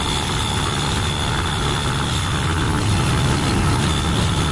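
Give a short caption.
Scroll saw running, its reciprocating blade cutting a curve through a thick red oak blank.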